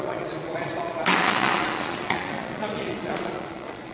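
One loud strike of steel practice swords meeting, echoing in a large hall, followed by a lighter knock about a second later.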